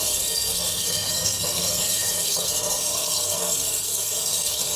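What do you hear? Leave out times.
Orbeez water beads jumping and skittering on a hot steel plate over a gas flame, making a steady, dense sizzling rattle as they ride on their own steam (the Leidenfrost effect).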